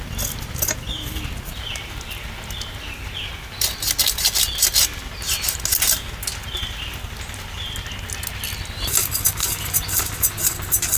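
Fish being scaled against the edge of a boti blade: two stretches of quick, rasping scrapes, one a few seconds in and another near the end. Birds chirp in between.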